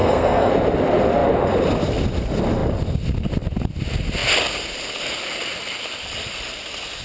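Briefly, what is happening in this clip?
Wind buffeting the microphone of a pole-mounted action camera while skiing downhill, with skis sliding over the snow. The rushing noise gusts up and down.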